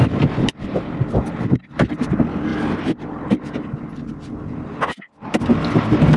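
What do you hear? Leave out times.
A screwdriver prying and scraping at a refrigerator's plastic liner and metal front rail as it is taken apart, with scattered knocks and clicks.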